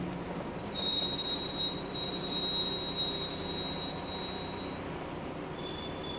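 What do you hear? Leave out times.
Ride noise inside a moving 1992 Flxible Metro bus, with its Cummins L10 diesel and Voith transmission running steadily under road noise and rattles.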